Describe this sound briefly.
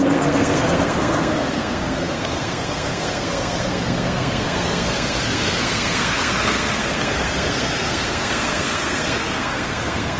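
Trams rolling over the rails through a curve: a steady rumble and hiss of wheels on track with a low motor hum.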